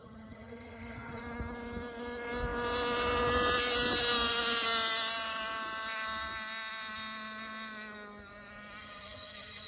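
Engine of a Bonzi Sports 47 Skater RC speedboat running at speed, growing louder as the boat passes closest about three and a half seconds in, then fading as it runs away with the pitch dropping slightly.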